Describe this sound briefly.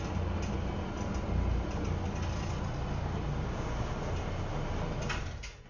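Challenger OP orbital floor machine running steadily, its motor giving a low hum as it scrubs carpet with a microfiber bonnet.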